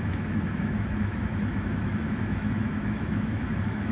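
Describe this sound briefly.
Steady low rumble of an Airbus A380's Rolls-Royce Trent 900 engines and rushing airflow, heard from inside the cabin at a window seat over the wing during the climb after take-off.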